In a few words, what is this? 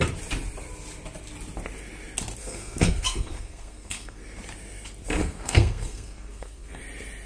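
knocks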